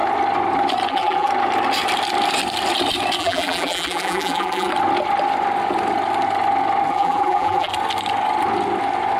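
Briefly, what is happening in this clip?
Twin-shaft shredder running with a steady high whine as its cutter blades crush tin cans and other objects, with crunching and scraping over the top.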